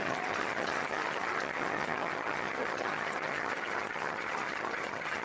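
A roomful of people applauding, a dense, steady clapping of many hands.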